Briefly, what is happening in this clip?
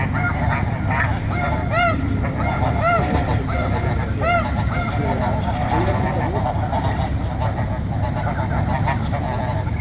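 Geese honking.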